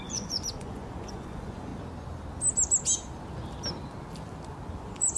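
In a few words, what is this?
songbird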